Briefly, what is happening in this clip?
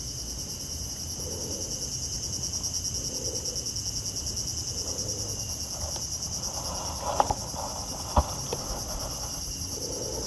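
Steady, high-pitched chorus of insects, unbroken throughout.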